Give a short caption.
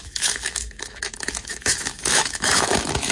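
Foil wrapper of a Panini Prizm baseball card pack being torn open and crinkled by hand.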